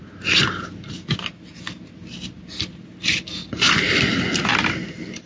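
Light scraping and clicking of a small screwdriver working the tiny screws of a 1/64-scale die-cast car body: several short separate scrapes and clicks, with a longer scrape about three and a half seconds in.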